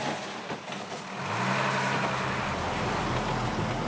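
Old Bedford army truck's engine running, its steady note coming in about one and a half seconds in and holding.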